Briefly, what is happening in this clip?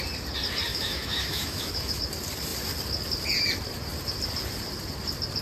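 A steady, high-pitched chorus of insects chirping in a fast pulsing trill.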